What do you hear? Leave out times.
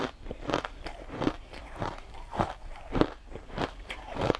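Crushed ice being chewed.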